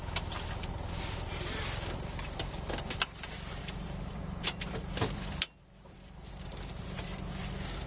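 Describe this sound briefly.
VW T2 camper's air-cooled flat-four engine running through a JK stainless single quiet pack exhaust, heard loud from the outside bumper with road and wind noise while driving.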